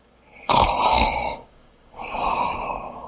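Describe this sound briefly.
A person breathing close to the microphone.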